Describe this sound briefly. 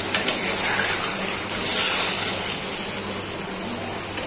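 Curry in a pan sizzling softly with water just added to the fried masala and vegetables.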